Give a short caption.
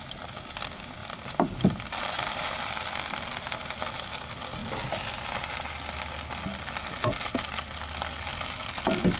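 Frying pan on a portable gas cassette stove: a few clinks and knocks of utensils and pan.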